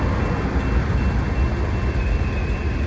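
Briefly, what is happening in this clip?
CSX freight train's cars rumbling along the track as the train moves away, the sound slowly fading.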